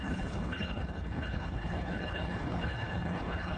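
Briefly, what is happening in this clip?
NJ Transit MultiLevel double-deck passenger coaches running past on the adjacent track: a loud, steady rolling rumble with a steady high-pitched whine over it.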